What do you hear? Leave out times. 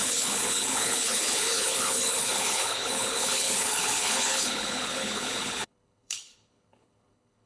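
Table saw running and cutting phenol-coated plywood, a steady sawing noise.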